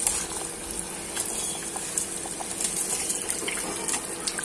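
Rice and stock simmering in an open aluminium pressure cooker: faint steady bubbling with scattered small pops.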